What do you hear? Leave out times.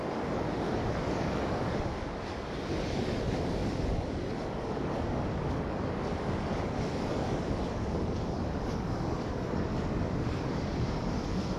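Ocean surf washing onto a sandy beach, with wind rumbling on the microphone.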